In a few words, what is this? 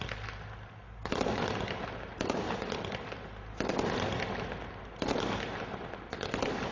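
firework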